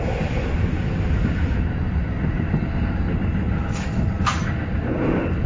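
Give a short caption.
Tokyo Metro Hibiya Line subway train running on open surface track, heard from inside the front car: a steady rumble of wheels on rail with occasional sharp clicks and a faint wheel squeal on the curves.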